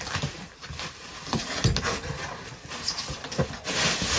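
Cardboard boxes and packing being handled: irregular light knocks and taps, then a steadier rustling scrape near the end.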